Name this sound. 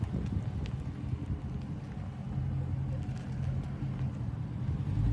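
car exhaust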